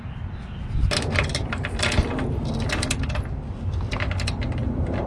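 Ratchet wrench clicking in quick runs as it tightens the 10 mm mounting bolt of a brake hose bracket, starting about a second in.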